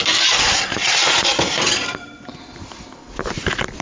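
Wooden peel scraping across a baking stone as it is slid under a baked loaf, two long scrapes in the first half, followed by a few short knocks and clinks near the end as the loaf is drawn out of the oven.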